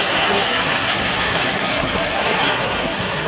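A steady rumbling noise with faint voices calling in the distance.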